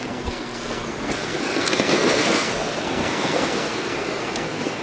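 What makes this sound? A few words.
waves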